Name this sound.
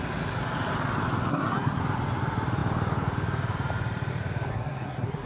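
background noise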